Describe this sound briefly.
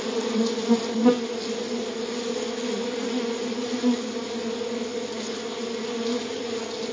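A honeybee colony buzzing in a steady, even hum around an opened wild nest, with brief louder swells now and then.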